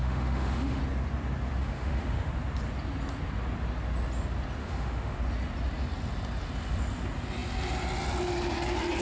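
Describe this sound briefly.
Steady low rumble of traffic.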